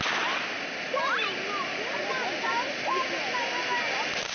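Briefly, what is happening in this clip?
Crackling Silver Dragon firework fountain spraying sparks with a dense hiss and crackle.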